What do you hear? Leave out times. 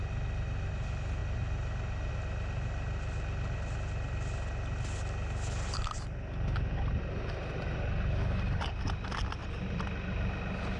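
LS compact tractor's diesel engine idling steadily, with a constant whine running over the low rumble.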